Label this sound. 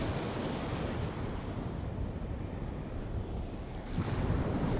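ocean surf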